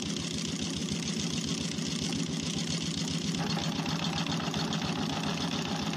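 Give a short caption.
Stationary engine on a tube-well drilling rig running steadily at constant speed with a rapid, even beat.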